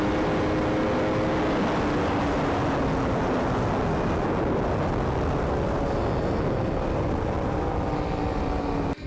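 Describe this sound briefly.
Sport motorcycle engine at high revs under hard acceleration.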